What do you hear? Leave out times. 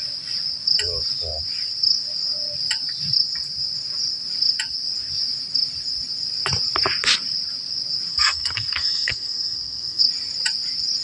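Forest insects droning: a steady, high-pitched insect chorus.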